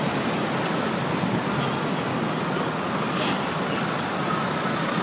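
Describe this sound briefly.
Steady town-street road traffic noise.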